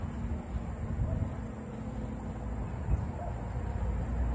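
Hands pressing and spreading wood-chip mulch around a pine seedling, a loose rustling with one short knock about three seconds in, over a steady low outdoor rumble.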